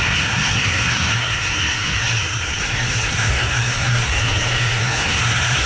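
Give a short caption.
Racing engine at racing speed, heard onboard, its revs climbing and dropping again and again as it accelerates and slows for corners.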